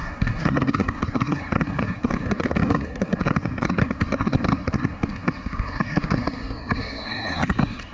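Aerial firework shells bursting in a dense, rapid barrage of booms and crackling reports, thinning out over the last couple of seconds.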